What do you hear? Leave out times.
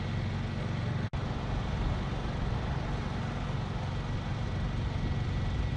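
Road traffic noise of cars moving in a slow caravan.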